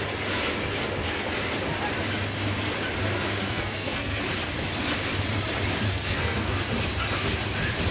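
Loaded coal hopper cars of a slow, heavy freight train rolling past close by: a steady rumble of steel wheels on rail with clacking from the wheels and couplings.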